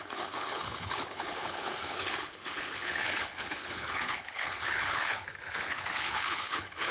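Yellow plastic toy dump truck pushed back and forth on a concrete floor, its plastic wheels rolling and rattling, in several pushes with short breaks between them.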